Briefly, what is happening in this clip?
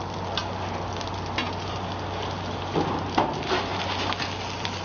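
Quick rhythmic kitchen knocks.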